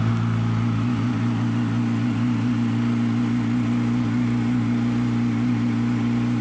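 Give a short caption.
2012 Yamaha YZF-R6's 600 cc inline-four, fitted with an aftermarket M4 exhaust, idling just after being started.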